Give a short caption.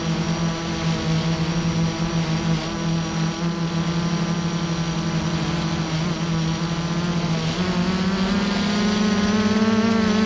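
FPV quadcopter's brushless motors and propellers whining steadily in flight, heard from the camera on the quad itself.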